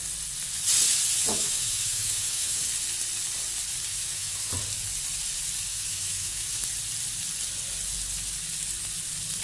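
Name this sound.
frying fish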